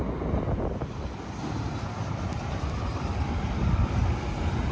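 Interstate highway traffic: tyre and engine rumble from passing vehicles, growing louder toward the end as one approaches, with wind buffeting the microphone.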